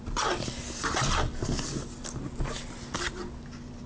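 Paper trimmer cutting a small piece of lined paper, with a sharp cut or snap about a second in, a few lighter clicks, and paper being handled.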